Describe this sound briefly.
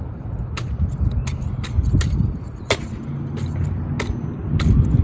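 A drill rifle being spun, tossed and caught by hand, giving a dozen or so sharp, irregularly spaced slaps and clacks, with a rattle of its metal parts. A low engine hum runs underneath.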